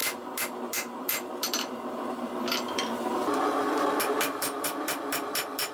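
Forging hammer striking red-hot 1084 carbon steel on an anvil, a steady series of ringing blows about three a second. The blows pause about one and a half seconds in, then resume faster, over a steady hum.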